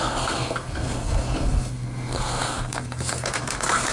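Crinkling, rustling handling noise, like paper or plastic sheets being handled or written on, ending in a quick run of small clicks.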